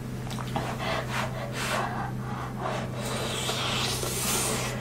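Close-miked eating sounds: a woman biting into and chewing a kimchi dumpling, with a series of short wet mouth sounds and breaths through the nose and mouth, and a longer breathy stretch about four seconds in. A steady low hum runs underneath.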